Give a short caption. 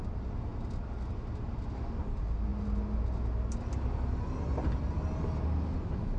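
Scania R450's diesel engine running with a steady low drone under road noise, heard from inside the truck's cab.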